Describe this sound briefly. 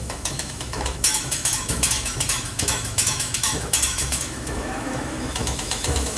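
Teppanyaki chef rapping his metal spatula and utensils against each other and the steel griddle.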